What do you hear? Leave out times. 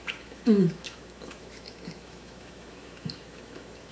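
Close-miked eating.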